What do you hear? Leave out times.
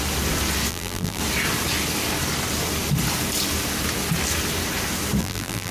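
Flour-and-oil roux with sliced onions sizzling steadily in a frying pan on medium-high heat as it browns.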